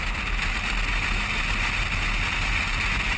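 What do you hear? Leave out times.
Steady noise of a car driving along at speed, picked up by a camera mounted low on its side next to the front wheel: a deep rumble with a hiss over it and no clear engine note.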